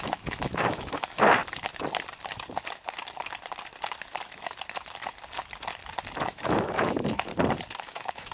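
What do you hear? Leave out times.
Many horses' hooves clip-clopping on a tarmac lane, including the close, loud hoofbeats of the grey pony being ridden, in a dense, irregular patter of clicks.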